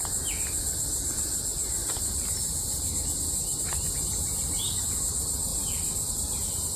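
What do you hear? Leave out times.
A steady, high-pitched chorus of insects buzzing.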